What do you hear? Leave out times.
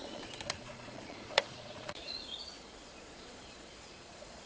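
Birds calling outdoors: scattered high chirps and a lower, wavering call that comes and goes several times, with a few sharp clicks in between.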